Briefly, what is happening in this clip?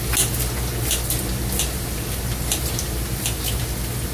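Ground shallot and garlic paste frying gently in oil in a wok, starting to brown, with scattered sharp spits and pops at irregular intervals over a steady low hum.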